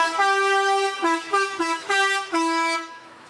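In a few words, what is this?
air horn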